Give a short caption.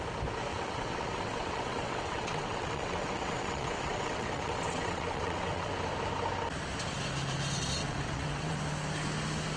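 Truck engines idling, a steady hum over a constant wash of noise.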